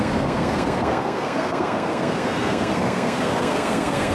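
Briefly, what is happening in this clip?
Heavy storm surf rushing and breaking, with strong wind buffeting the microphone.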